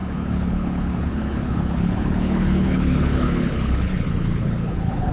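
A motor vehicle driving past. Its engine hum grows louder to a peak about two and a half to three and a half seconds in, then fades, over steady street traffic noise.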